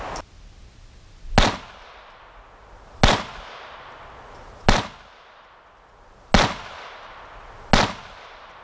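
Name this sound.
pistol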